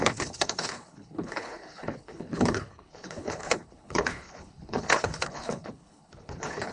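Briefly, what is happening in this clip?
Irregular knocks, thumps and scrapes on a plastic kayak deck as a large northern pike is handled there and lifted.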